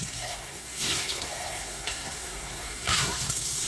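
Kitchen faucet running into a stainless-steel sink while a ceramic mug is rinsed under the stream. The splashing grows louder about a second in and again about three seconds in.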